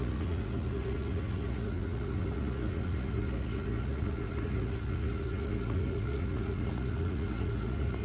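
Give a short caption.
Steady electrical hum of a running aquarium water pump, with a soft wash of circulating water underneath.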